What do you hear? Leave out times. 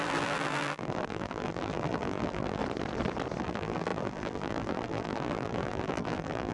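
Powered parachute's engine and propeller running steadily in flight, heard as an even multi-tone drone.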